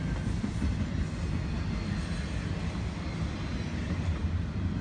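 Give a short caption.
Double-stack container well cars of a CSX intermodal freight train rolling past: a loud, steady rumble of steel wheels on the rails.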